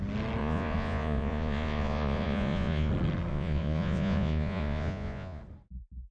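A loud engine passing by, with a steady hum of several tones whose pitch drops slightly about halfway through as it goes past. It fades out quickly a second before the end.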